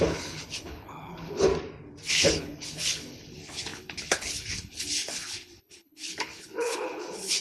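A dog barking repeatedly: several short barks, then a pause, then a few more near the end.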